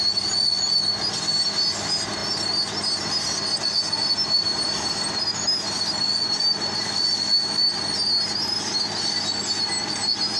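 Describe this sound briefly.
Crawler bulldozer's diesel engine running steadily while the machine pushes sand, with a steady high-pitched whine throughout.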